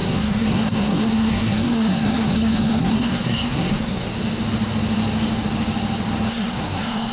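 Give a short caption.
Steady low mechanical hum over a faint hiss.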